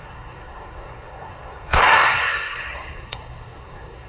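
A single unsuppressed pistol shot just under two seconds in, its echo dying away over about a second, measured at about 148 dB at the shooter's left ear. A small click follows about a second later.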